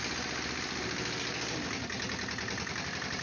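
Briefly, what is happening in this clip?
Engine of a machine-driven firewood splitter running steadily.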